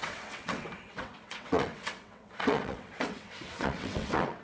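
Two wooden Adirondack chairs being slid and knocked together, with a dragging scrape at first, then a run of wooden knocks, the three loudest about a second and a half, close to three seconds, and just past four seconds in.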